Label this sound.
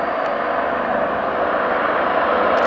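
propeller airliner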